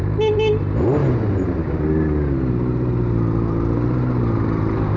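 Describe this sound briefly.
Benelli TNT600S inline-four motorcycle engine.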